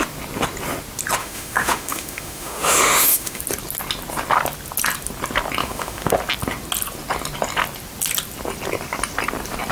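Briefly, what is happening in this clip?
Close-miked chewing of jajangmyeon noodles in black bean sauce: many sharp, wet mouth clicks and smacks at an irregular pace.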